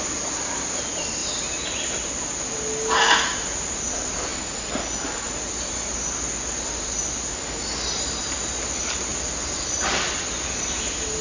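Steady, high-pitched insect drone of tropical forest insects. Two faint short calls rise over it, about two and a half seconds in and near the end.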